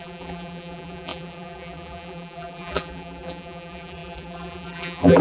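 A few faint, sharp snips of flush side cutters cutting small burrs off a plastic model kit part, spaced a second or so apart, the loudest about halfway through, over quiet room tone.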